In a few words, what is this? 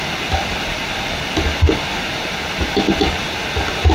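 computer mouse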